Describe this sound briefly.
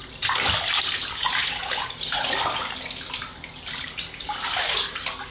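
Water poured from a plastic cup over a puppy and splashing into a bathtub of soapy water, with irregular sloshing and splashes as she moves about.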